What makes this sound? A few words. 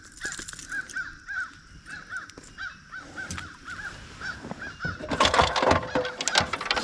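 fish handling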